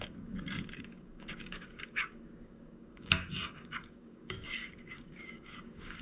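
A metal cake server cutting through a gelatin salad, scraping and tapping against a glass serving plate. The strokes are short and irregular, the sharpest about three seconds in.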